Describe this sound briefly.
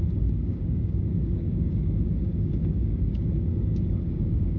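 Airliner cabin noise: the steady low rumble of the jet engines and airflow heard from inside the passenger cabin.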